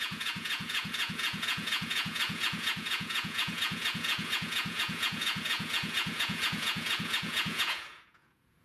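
Electric starter cranking the 1985 Honda Elite 150's single-cylinder four-stroke engine, with no muffler fitted, in an even chug of about five compression strokes a second. The engine turns over but does not catch, and the cranking stops abruptly near the end.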